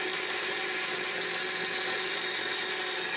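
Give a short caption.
Bandsaw converted from a wood saw, running at its slowest speed with a quarter-inch metal-cutting blade, sawing steadily through 1/8-inch steel plate. A continuous cutting noise carries several steady high tones.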